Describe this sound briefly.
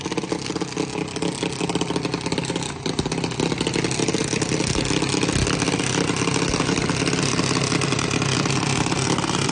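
Junior dragster single-cylinder engine idling steadily, a low, even pulsing drone.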